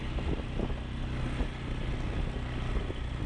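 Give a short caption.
Polaris ATV engine running as the quad is ridden over a dirt and grass trail.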